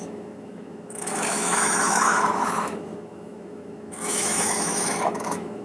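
Felt-tip permanent marker drawing two long lines on construction paper, each stroke a faint scratchy rasp lasting about a second and a half. One comes about a second in and the other near the end.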